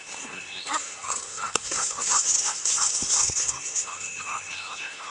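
A dog panting quietly in short, even breaths, about four a second.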